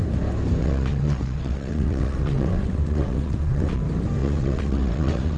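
Polaris ATV engine running steadily under way on a bumpy dirt trail, with occasional knocks from the ride.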